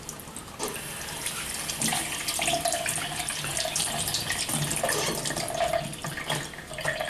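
Water running and splashing as a silver coin is rinsed of its bicarbonate-of-soda cleaning paste, with many small splashes and clicks.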